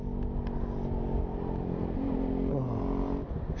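Motorcycle engine and exhaust running steadily while riding, with wind rumble on the microphone; the engine note dips briefly between about two and three seconds in.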